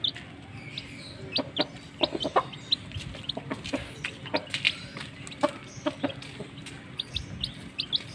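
Domestic chicks peeping in short, high notes, several each second, with a hen clucking in lower notes among them as the brood feeds.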